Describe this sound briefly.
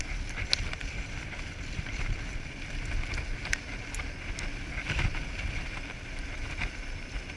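Mountain bike riding fast down a dirt trail: tyre roar and wind rumble on the microphone.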